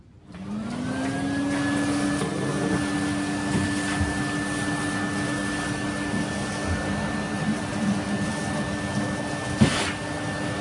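Vacuum cleaner switched on about half a second in, its motor spinning up to a steady whine as the hose sucks up debris from under a kitchen base cabinet. A short sharp noise stands out near the end.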